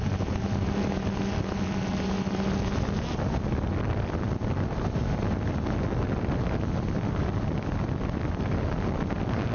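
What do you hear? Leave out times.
Quadcopter drone's motors and propellers humming steadily, picked up by the drone's own onboard camera, with wind noise on the microphone. The low hum's pitch shifts a little now and then as the drone manoeuvres.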